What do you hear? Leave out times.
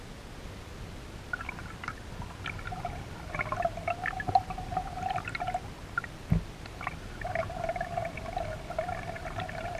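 Water heard through a submerged GoPro.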